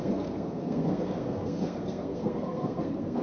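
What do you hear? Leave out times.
London Underground Circle Line train running between stations, heard from inside the carriage.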